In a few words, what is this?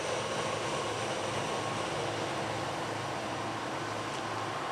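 diesel locomotive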